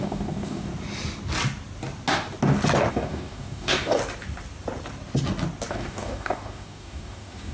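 Playmobil plastic figures set down on a tabletop and a card scenery backdrop handled: a string of light knocks and rustles, the loudest about two and a half seconds in.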